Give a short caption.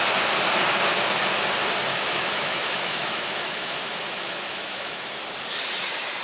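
High surf from an approaching typhoon breaking on a dark sand-and-gravel beach.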